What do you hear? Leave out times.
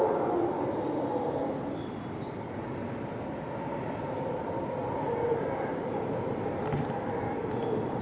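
Howler monkeys howling.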